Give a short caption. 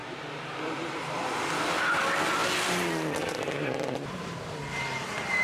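Rally car engines revving hard and shifting up and down through the gears.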